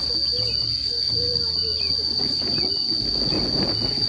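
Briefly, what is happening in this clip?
Insects buzzing in a steady, high-pitched drone. Under it, a plastic tarpaulin rustles and flaps as it is unfolded and spread on concrete.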